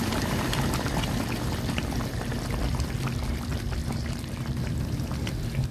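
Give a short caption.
Goat curry simmering in a wok.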